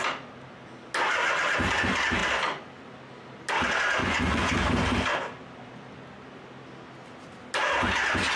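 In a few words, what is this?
motorcycle engine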